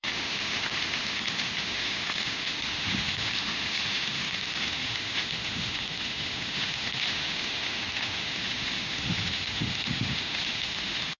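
Burning brush pile crackling: a steady hiss of flames dotted with many small sharp pops. It starts and cuts off suddenly.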